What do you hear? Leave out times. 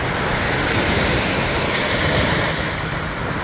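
Surf from a rough sea breaking on a sandy beach.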